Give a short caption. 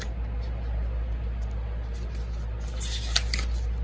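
Steady low hum of an electric fan.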